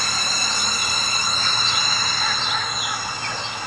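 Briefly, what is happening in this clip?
Outdoor background ambience.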